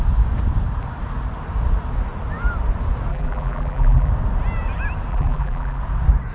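Wind buffeting the microphone with an uneven low rumble, with a few faint, short bird calls about two seconds in and again near the middle.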